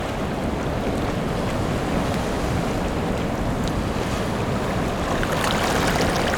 On the coast, Sound of the waves
Zoom H6 MS mic+ Rode NT4